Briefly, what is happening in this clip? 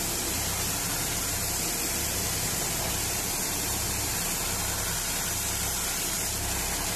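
High-pressure water jet from a pressure-washer lance hissing steadily as it blasts mud off a mining haul truck's huge tyres and underbody, over a steady, throbbing low engine rumble.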